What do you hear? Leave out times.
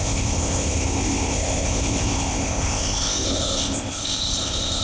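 A wood-chip loader's engine running steadily under load.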